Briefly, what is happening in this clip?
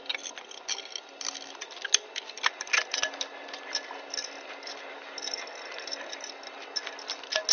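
Metal parts and hand tools clinking and tapping in irregular sharp clicks while an intake manifold is fitted and bolted to a truck diesel's cylinder head.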